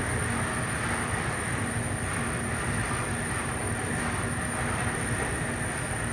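Steady industrial running noise of a belt conveyor and limestone stacker, with a constant high-pitched whine over a broad rumble.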